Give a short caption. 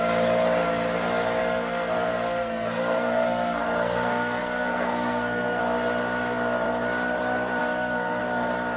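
Gas-powered backpack leaf blower running at high throttle, a steady engine drone with air rushing from the tube.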